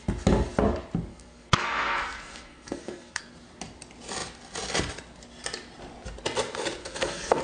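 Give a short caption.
A piece of sheetrock being handled on a plywood board: a string of knocks and taps as it is lifted, turned and set down.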